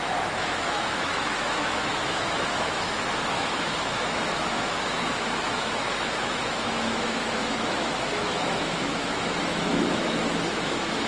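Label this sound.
noise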